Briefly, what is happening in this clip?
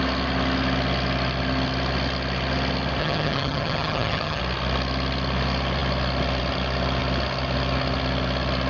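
John Deere 3020 tractor's four-cylinder gas engine running steadily at idle.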